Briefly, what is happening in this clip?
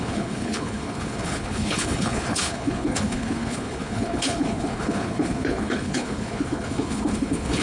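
Metal palette knife clicking and scraping as oil and cold wax paint is worked onto a textured cradled panel.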